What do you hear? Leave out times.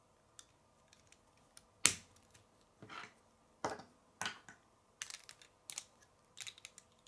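K'nex plastic pieces clicking and snapping as rods are pushed into connectors and spacers.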